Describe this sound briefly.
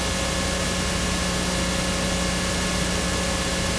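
Steady hiss with a constant electrical hum running under it, unchanging throughout; no other sounds stand out.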